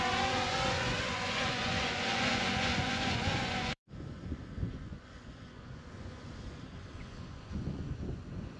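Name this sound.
drone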